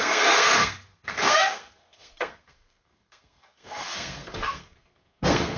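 Wood scraping and rubbing against wood in four bursts, the second with a brief squeak and the last starting suddenly, as old wooden furniture is dragged and handled.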